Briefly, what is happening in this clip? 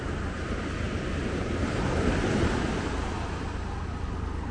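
Surf washing onto a sandy beach, with wind buffeting the microphone and a faint steady hum.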